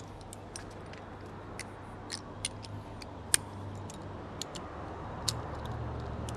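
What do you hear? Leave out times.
Scattered metallic clicks and clinks of hand tools and loose bolts being picked up and handled: a socket ratchet, bolts and brackets on a concrete floor.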